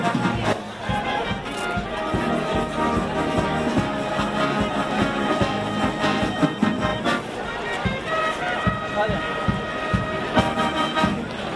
Maceira, Leiria, Portugal. (A.Mainenti)20.06.2009. Square: street orchestra on the stage and peaple
Portela do Vale da Grunha, Portugal